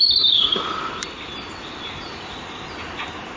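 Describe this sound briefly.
Small songbirds chirping.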